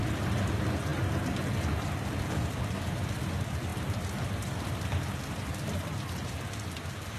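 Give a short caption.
Heavy rain pouring down onto a street, a dense steady hiss, with a low rumble underneath that slowly fades.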